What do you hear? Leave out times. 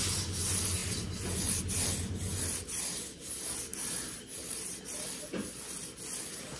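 Fingers scratching and rubbing across a woven plastic floor mat in a series of short scratchy strokes.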